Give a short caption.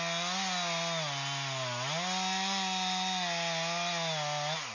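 Husqvarna chainsaw cutting into an ash trunk at full throttle in long runs, dipping briefly between them.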